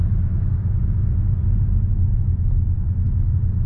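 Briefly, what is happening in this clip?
Car driving with a steady low rumble of road and engine noise.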